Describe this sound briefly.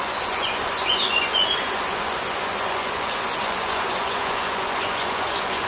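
Steady high-pitched insect chirring, cricket-like, running without a break.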